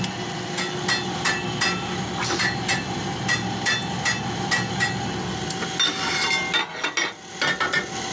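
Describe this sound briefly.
Workshop machinery running steadily.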